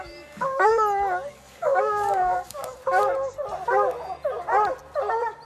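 Hunting hounds baying, with several loud, drawn-out bawls in quick succession, some overlapping: hounds barking treed, holding their quarry up a tree.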